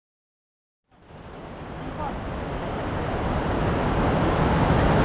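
Silence for about a second, then the steady rush of water pouring over a weir fades in and grows louder.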